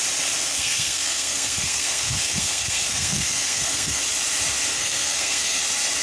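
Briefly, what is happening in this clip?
Air plasma cutter, running at 38 amps on 75 psi air, cutting steel plate.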